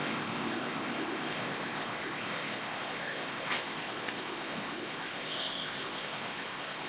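Outdoor forest ambience: a steady hiss with a constant high-pitched insect drone and faint regular chirps, about two or three a second. One sharp click comes about three and a half seconds in.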